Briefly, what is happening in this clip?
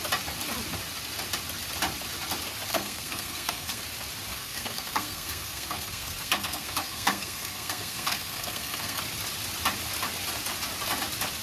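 Hail falling with rain: a steady dense hiss studded with many sharp clicks of hailstones striking.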